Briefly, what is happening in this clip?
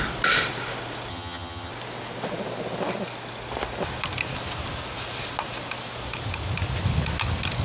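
Chrome dog dish hubcap being pressed and knocked by hand onto a steel wheel rim: irregular sharp metallic knocks.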